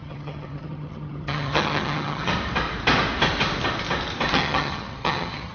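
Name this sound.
knocking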